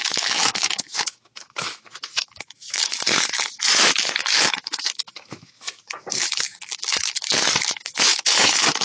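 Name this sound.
card pack wrapper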